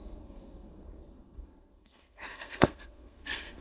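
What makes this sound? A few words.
breathing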